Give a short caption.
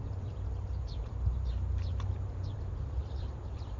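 Shallow canal water sloshing and trickling as stones are pulled by hand out of a small rock dam.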